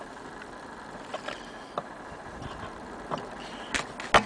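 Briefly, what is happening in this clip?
Handling noise from old gramophone parts: scattered metal clicks, knocks and scrapes as the soundbox, tone arm, turntable and crank are picked up and turned over, with busier bursts of clattering and scraping at a few points.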